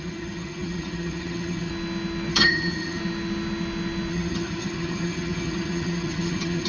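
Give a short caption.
A blacksmith's hammer striking the axe head on the anvil.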